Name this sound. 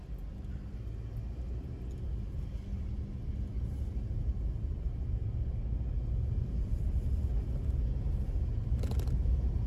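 car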